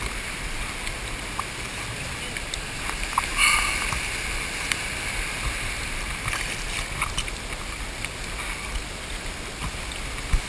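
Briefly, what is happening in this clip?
Water lapping and slapping against the hull of a plastic sit-on-top kayak, with wind rumbling on the microphone.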